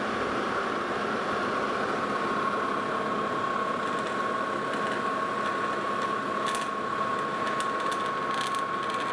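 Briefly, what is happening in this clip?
Metal lathe drilling a round blank with a roughly 1-inch twist drill fed from the tailstock, its speed turned down a little. A steady high whine runs under the grinding noise of the cut.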